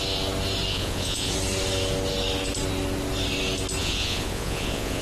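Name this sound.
mouse click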